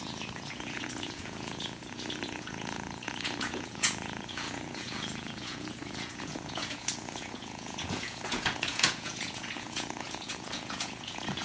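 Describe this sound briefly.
Kitten purring steadily close to the microphone.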